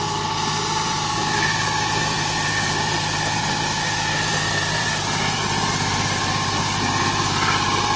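A farm tractor's engine runs steadily as it hauls a loaded trolley across a ploughed field, with a steady whine above the engine hum. Just before the end the engine note shifts.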